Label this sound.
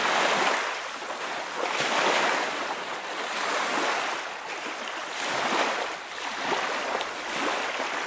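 waves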